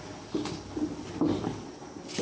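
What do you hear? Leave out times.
A wooden spatula stirs chicken pieces in an aluminium pot of boiling water, during parboiling.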